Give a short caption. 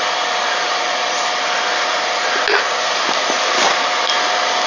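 A blacksmith's forge running steadily, a constant rushing hum with one thin steady tone through it. A few light knocks and clinks of tools and the flux can on the anvil.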